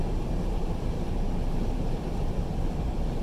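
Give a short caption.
Steady road and engine rumble inside a vehicle's cabin while driving at highway speed.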